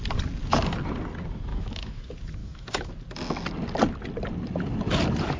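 Irregular hollow knocks, clunks and scrapes from a plastic sit-on-top fishing kayak as a person settles into its seat and pushes off from a sandy bank onto the water.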